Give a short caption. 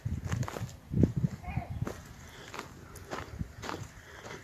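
Footsteps crunching on a trail of dry fallen leaves at a steady walking pace, a quick run of short crackling steps.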